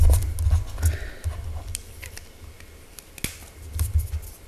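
Fingertips rubbing dried rubbery masking frisket off plastic painting film, a scratchy rubbing with small scattered clicks and one sharper click about three and a half seconds in.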